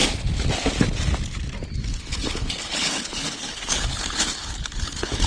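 Plastic rubbish bag rustling and crinkling in irregular short bursts as it is carried, over a low rumble of wind on the microphone.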